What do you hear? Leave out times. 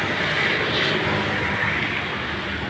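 Steady hum of motor traffic, swelling and fading as vehicles pass.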